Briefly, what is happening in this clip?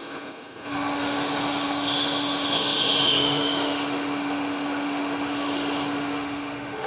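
Vertical milling machine running.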